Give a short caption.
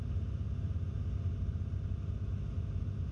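Cessna 172's piston engine and propeller droning steadily in cruise, heard from inside the cabin.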